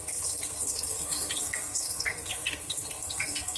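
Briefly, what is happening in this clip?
Sliced onion sizzling as it hits hot oil: a loud hiss that starts at once and slowly eases, with scattered crackles and pops.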